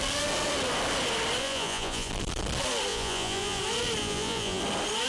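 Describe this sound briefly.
Brushless motors and props of a four-motor FPV racing quadcopter whining, the pitch swinging up and down with the throttle, with wind rushing over the onboard microphone. A steady high tone sits underneath.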